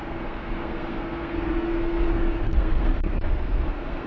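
Wide-body jet airliner's engines: a loud, dense rumble with a steady hum, growing louder about two seconds in and easing slightly near the end.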